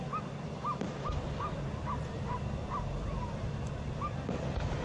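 Fireworks shells bursting overhead: two pairs of sharp bangs, about a second in and again near the end, the second pair the loudest. Between the pairs comes a run of about ten short, high chirping calls, roughly three a second.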